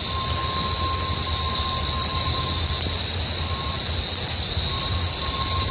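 Steady chorus of crickets trilling in autumn woods, with a few sharp pops from a small campfire crackling.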